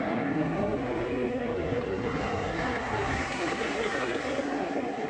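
NASCAR Cup Series stock cars' V8 engines running at speed as a pack passes by. Their engine notes sweep in pitch as they go past, thickest around the middle.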